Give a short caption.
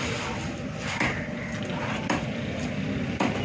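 Heavy knife chopping through fish on a wooden log block.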